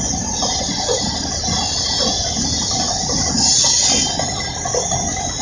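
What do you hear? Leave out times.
Low, steady workshop background with scattered light clicks and short squeaks.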